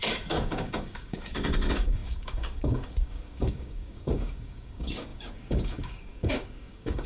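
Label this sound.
footsteps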